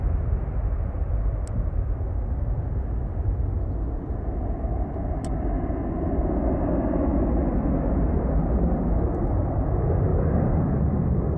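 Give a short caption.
Airplane engine noise.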